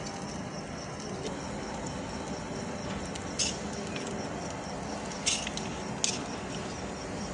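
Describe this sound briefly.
Metal utensil scraping and clinking against metal skewers as cooked chicken tikka pieces are pushed off into a plastic container.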